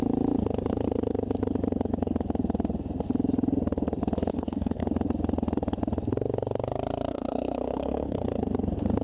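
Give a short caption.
Honda CRF230L single-cylinder four-stroke dirt bike engine running under way, heard from the bike itself, its revs rising and falling several times with the throttle.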